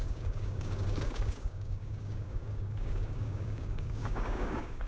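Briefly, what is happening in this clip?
Mountain bike descending a dirt singletrack at speed: a constant heavy low rumble of wind and motion, with the tyres running over dirt and the bike clattering and knocking over bumps all the way.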